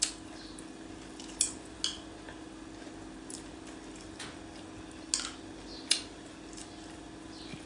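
Chopsticks clicking against a small bowl while food is picked up and eaten: about eight short, sharp clicks spaced irregularly, over a faint steady hum.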